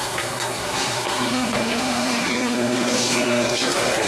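Crankshaft balancing machine's electric drive starting with a click about a second in, then running with a steady hum as it spins a Suzuki 650 twin crankshaft for a balance reading.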